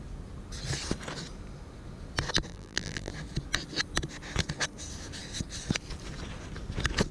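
Repeated clicks, taps and rubbing as a charging cable is handled and plugged in close to the microphone, over a steady low rumble from the scooter.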